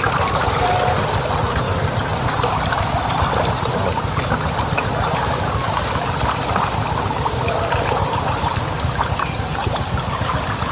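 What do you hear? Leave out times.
Pond water sloshing and trickling as a person wades chest-deep, over a steady low rumble.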